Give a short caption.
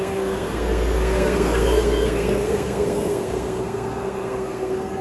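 Sharp ESX715 top-loading washing machine running on a test after its chewed water-level and water-inlet wires were rejoined.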